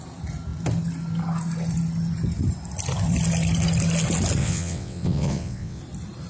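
Canoe paddling: water splashing and trickling off the paddle, with the loudest stroke a little past the middle and a couple of sharp knocks, and a faint low hum at times.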